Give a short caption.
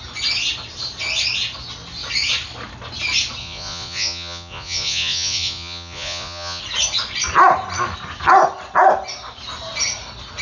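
Rottweilers barking at each other in play, in short bursts.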